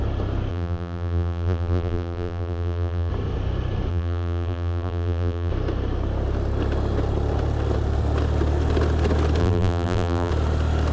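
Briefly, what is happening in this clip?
Honda Click scooter's single-cylinder engine running under load as it rides over a rough, rocky dirt track, with a constant low rumble and many small knocks and rattles from the scooter bouncing over stones and gravel.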